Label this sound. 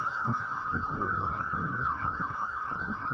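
siren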